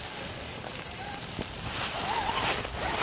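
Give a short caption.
Dry leaf litter crunching and rustling in a few short bursts.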